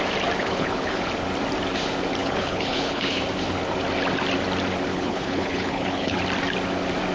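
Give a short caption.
Small ripples lapping against a rocky lake shore, with irregular soft splashes, over a faint steady low hum.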